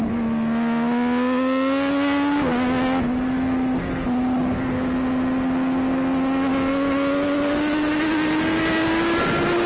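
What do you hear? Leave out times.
Triumph Daytona 675 race bike's three-cylinder engine at racing speed, its note climbing and falling as it accelerates and slows.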